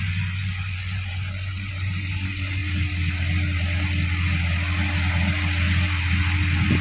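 Sonalika DI-50 RX tractor's diesel engine running steadily as it ploughs dry ground, growing gradually louder as it comes closer.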